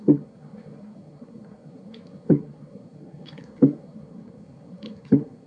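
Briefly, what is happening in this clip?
Sorizava stenography keyboard being typed on in chords.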